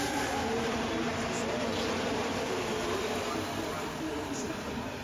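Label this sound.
race car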